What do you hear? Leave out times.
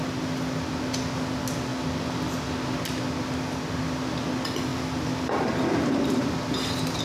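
Tableware being handled at a meal.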